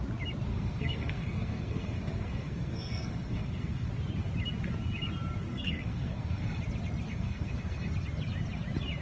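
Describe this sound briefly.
Pontiac Trans Am WS6's 5.7-litre LS1 V8 idling steadily, with birds chirping over it throughout.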